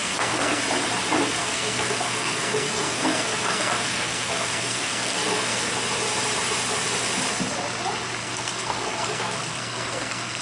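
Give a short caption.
Potato and sausage breakfast hash sizzling steadily in a frying pan.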